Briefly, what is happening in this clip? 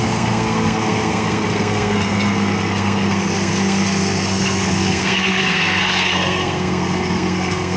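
Engine of a portable circular sawmill running steadily.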